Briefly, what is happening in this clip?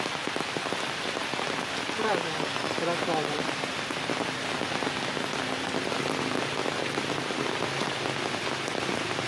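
Steady rain falling on forest leaves and branches, a constant hiss with many individual drops ticking.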